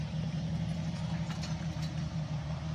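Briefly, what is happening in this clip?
John Deere tractor's diesel engine running steadily as it pulls a multi-row planter.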